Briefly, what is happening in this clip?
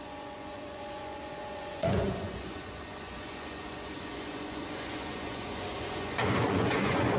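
Ceiling main-tee T-bar roll forming line running with a steady hum.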